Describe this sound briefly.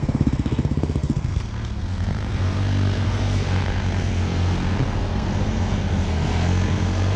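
Dirt bike engine running hard under the rider, its pitch rising and falling over and over as the throttle is worked.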